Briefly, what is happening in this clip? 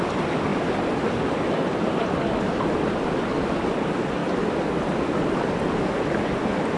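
Shallow river water rushing over stones and boulders, a steady even wash.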